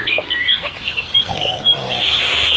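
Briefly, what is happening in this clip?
Birds calling.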